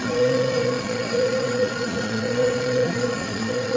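StoneyCNC router running a ball-nose finishing pass over a wooden relief carving: a steady spindle whine and hum, with a mid-pitched tone that cuts in and out every half second or so.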